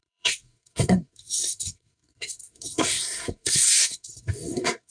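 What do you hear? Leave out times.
Letter-size paper being folded and creased by hand: quiet, separate rustles and scrapes of paper sliding and being pressed flat, with a few soft taps.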